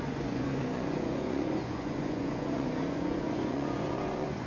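Street traffic: a motor vehicle's engine running with a steady low hum, over a haze of background noise.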